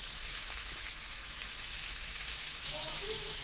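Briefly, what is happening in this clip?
Wagyu beef burger patties sizzling on the ribbed plate of an electric grill, a steady frying hiss.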